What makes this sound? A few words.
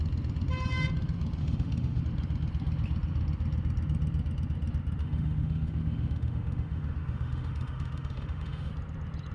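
traffic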